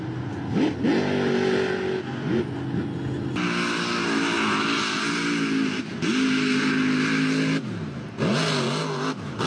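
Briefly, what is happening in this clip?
Mud truck's engine revving hard, its pitch climbing and dropping again and again, while the spinning tyres churn and throw mud.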